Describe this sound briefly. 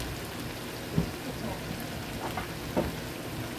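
Chicken and vegetables cooking in a copper pan: a steady sizzling hiss with a few brief pops.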